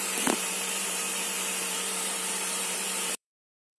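Small cooling fan running with a steady hum and hiss, with a brief click about half a second in; the sound cuts off abruptly shortly before the end.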